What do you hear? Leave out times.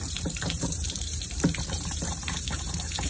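Water from a garden hose running steadily into the outboard motor's cooling-water hookup, a constant gushing rush with a few faint clicks and knocks.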